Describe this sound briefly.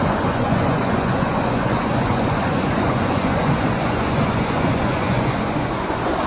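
Small forest brook running and splashing over stones and little cascades.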